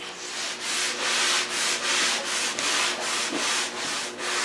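A folded cloth pad rubbed in rhythmic strokes, about three every two seconds, over a mahogany table top while padding on a coat of tung oil varnish.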